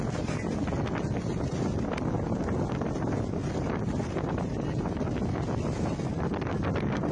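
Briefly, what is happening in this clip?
Steady wind noise buffeting the microphone, a dense rushing rumble.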